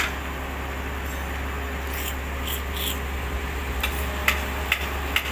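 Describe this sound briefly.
Excavator's diesel engine running steadily with a low hum.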